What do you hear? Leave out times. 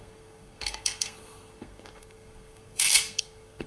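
Small gas-blowback pistol parts (screws, pins, O-rings) being dropped into a tray: a scattering of light clicks and clinks.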